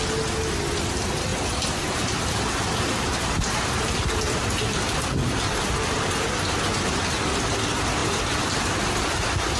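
Steady rain falling, with scattered ticks of single drops and two brief low thumps, about three and a half and five seconds in.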